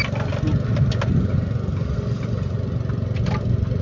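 A fishing rod cast: the line whizzes off the reel in a sharp rising swish at the very start, the loudest sound here. After it comes a steady low rumble with a few faint clicks.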